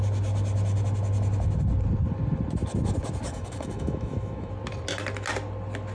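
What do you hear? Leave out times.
Coloured pencil scratching and rubbing on sketchbook paper as it shades, over a steady low hum.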